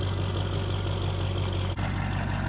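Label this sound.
diesel engine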